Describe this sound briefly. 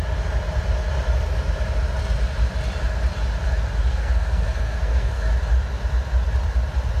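Diesel locomotives rumbling steadily across a bridge.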